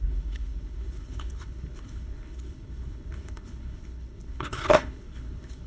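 Trading cards being handled and flipped through by hand: faint scattered clicks and slides, with one louder brief rustle a little over four seconds in.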